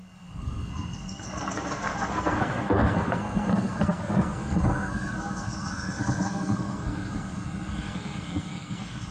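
Thunder: a low rumble fading in, with a loud sharp crack about two and a half seconds in and a few smaller knocks after it. A short run of high bird chirps repeats about every four seconds over a steady low hum.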